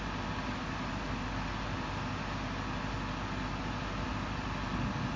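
Volvo EC55D mini excavator's diesel engine idling steadily with an even low hum.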